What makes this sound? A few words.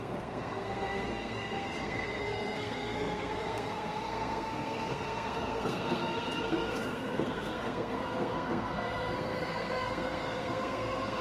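electric train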